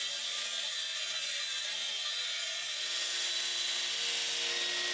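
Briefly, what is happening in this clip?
Alpha Knife Supply 2x72 belt grinder running with a steady motor whine while the steel head of an axe forged from a railroad spike is ground against the belt, throwing sparks.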